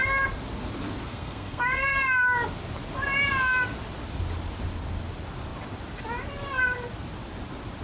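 Domestic cat meowing five times, each meow about half a second long and rising then falling in pitch, spaced a second or more apart.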